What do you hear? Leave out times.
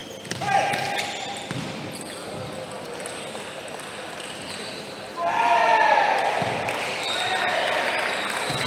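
Table tennis ball clicking off bats and table in rallies, over the chatter of voices in a large hall.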